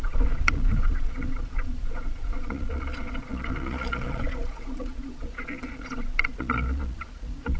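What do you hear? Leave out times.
Lake water sloshing and splashing against the hull and paddle wheel of a small boat.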